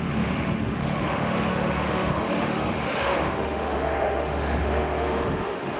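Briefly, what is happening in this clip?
Lockheed C-130 Hercules's four turboprop engines and propellers running as it rolls along the runway: a loud, steady drone with a pitched hum.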